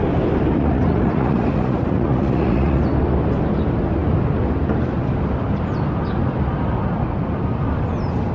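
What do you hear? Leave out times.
Road traffic noise.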